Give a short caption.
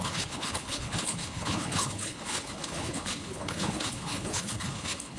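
Quick, irregular scrubbing strokes on a Pulsar NS 160's drive chain as it is cleaned of dust and grime by hand.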